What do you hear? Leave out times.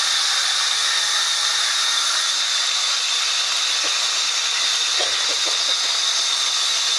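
Sawmill band saw running its blade through a log: a steady, loud hiss with a high whine held on one pitch.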